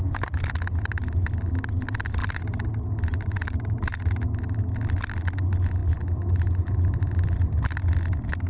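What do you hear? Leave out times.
Wind rumbling over a handlebar-mounted GoPro's microphone as a mountain bike rolls along, with frequent knocks and rattles from the bike and the loosely tightened camera mount.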